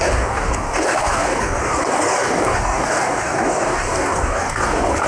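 Choppy, wind-driven water lapping and splashing against a boat hull and floating dock, in irregular small slaps.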